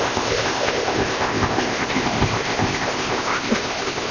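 Water pouring from a pipe into a concrete tank, a steady splashing rush.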